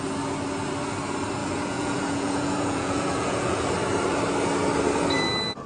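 eufy robot vacuum running across carpet: a steady whooshing of its suction fan with a low hum. Near the end a short high beep sounds and the motor cuts off, winding down in a falling whine.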